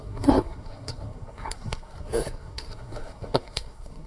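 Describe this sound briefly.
A person eating saucy rice noodles close to the microphone: slurping strands in and chewing, with many short wet smacks and clicks of the mouth.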